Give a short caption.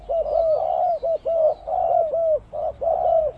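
Spotted doves cooing, phrase after phrase in a steady run with barely a break.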